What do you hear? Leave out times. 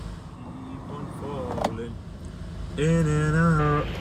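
Steady low hum of a car cabin, with the engine running.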